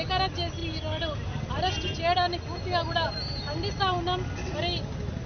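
Raised voices shouting protest slogans in a high, strained pitch, over a steady low rumble of street traffic.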